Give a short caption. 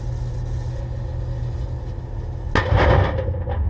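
Microwave oven humming steadily as it runs.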